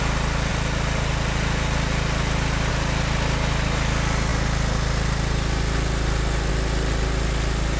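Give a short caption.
Kohler engine on a Craftsman lawn tractor running steadily at an even speed, now running well with its new fuel cut-off solenoid fitted.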